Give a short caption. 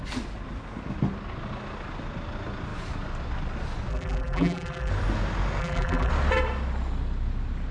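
An SUV drives up the narrow street toward the listener and passes close.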